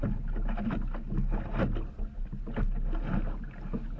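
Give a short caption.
Wind buffeting the microphone of an Optimist dinghy under sail in choppy water, with a constant low rumble. Water slaps and splashes against the hull at uneven intervals.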